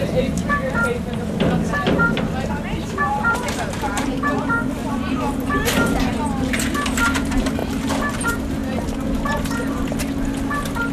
A ship is passing on the Maas; the bridge goes up to let it through. Pedestrians can pass, while people with bikes have to wait.